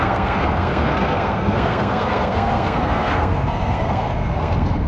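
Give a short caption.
Jet engines of a Southwest Boeing 737 on final approach at landing power, passing low overhead.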